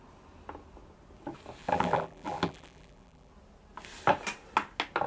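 Hard plastic clicks and knocks as an action figure is handled and posed and set onto a clear plastic display stand on a desk. There are two short clusters of clatter, a few seconds apart.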